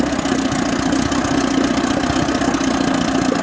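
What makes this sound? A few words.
outboard motor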